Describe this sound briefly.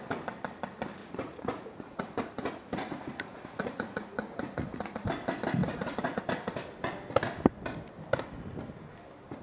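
Paintball markers firing across the field.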